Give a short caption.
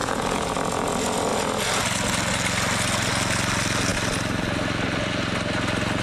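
A 220 cc four-stroke lawnmower engine running steadily, its tone shifting suddenly a few times.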